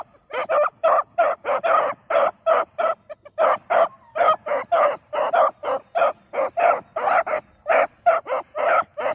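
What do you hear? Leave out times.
Beagle pups giving tongue on a rabbit's scent trail.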